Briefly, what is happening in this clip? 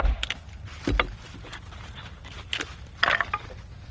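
Small hatchet splitting firewood into kindling: a series of sharp, irregular chops, some loud and some light taps.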